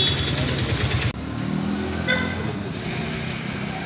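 A motor vehicle engine running with an even pulse, then cutting off abruptly about a second in. After it comes a quieter street background with low voices.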